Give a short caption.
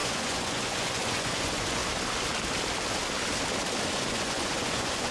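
Small waterfall spilling over a rock ledge into a shallow creek: a steady close-up rushing and splashing of water, picked up by a shotgun mic held over the falls.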